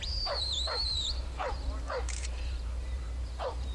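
A shepherd's long, high whistle command with a wavering pitch, then a working sheepdog, likely a Huntaway, barking about five short barks spread over a few seconds. A steady low rumble of wind runs underneath.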